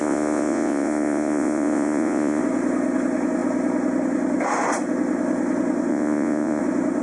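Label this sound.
car engine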